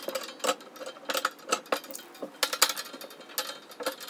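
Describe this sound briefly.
Light, irregular clicks and clinks of keychain clasps and acrylic charms knocking against a metal wire grid as keychains are hung on its hooks.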